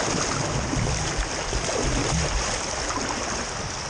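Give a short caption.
Steady rush of creek rapids around an open canoe, with the splash of paddle strokes in the water and a few louder low bursts.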